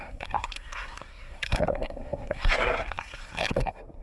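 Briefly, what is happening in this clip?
Sea water sloshing and gurgling around a camera at the waterline of a boat's hull as it dips in and out of the surface, with many irregular sharp splashes.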